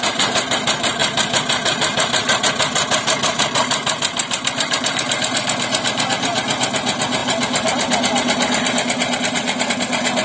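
Engine of a small wooden river ferry boat running steadily under way, a rapid even chugging of about eight to ten beats a second.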